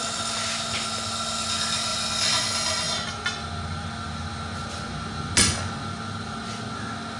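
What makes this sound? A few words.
glass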